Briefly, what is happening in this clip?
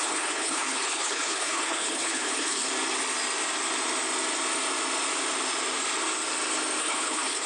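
Hitachi hydraulic excavator's diesel engine running steadily under load while it digs, its pitch drifting slightly up and down.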